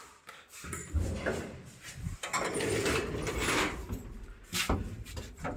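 Passenger lift (elevator) rumbling and clattering as its doors and cabin move, with a few sharp knocks over a steady low rumble starting about half a second in.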